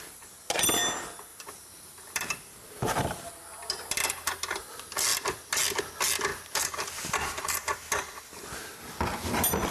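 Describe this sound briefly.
Two open-end wrenches clinking and scraping against a steel nut and bracket as the pivot bolt on a Camso UTV 4S1 front track's angle-of-attack adjuster is tightened, in a run of irregular metallic clicks.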